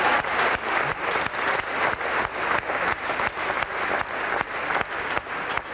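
Crowd clapping in time together, about three claps a second, then stopping sharply near the end.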